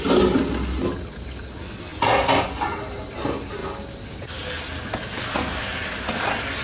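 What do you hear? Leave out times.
Metal slotted spatula stirring and scraping chicken curry with potatoes and tomatoes in an aluminium kadai. A steady frying sizzle runs under it, with about nine separate scrapes and clanks of the spatula against the pan.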